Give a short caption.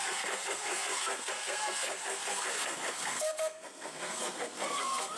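Small narrow-gauge steam locomotive working with a train of passenger coaches, its exhaust beating in a rapid, even rhythm.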